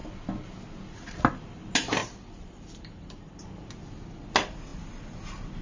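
Stainless steel idli-pot lid and idli plates clanking against each other as they are handled: a few sharp metal knocks, the loudest a second and a half, one and a half and four seconds in.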